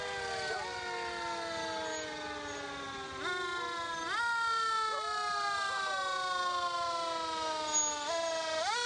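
Fire truck sirens winding slowly down in pitch and jumping sharply back up every few seconds, with a black Labrador retriever howling along in long rising-and-falling wails.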